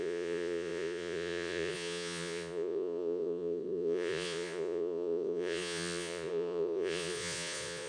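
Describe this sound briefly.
Simulated car engine sound played by a GT Power RC sound module through its small speaker.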